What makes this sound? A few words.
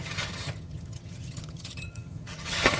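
cookware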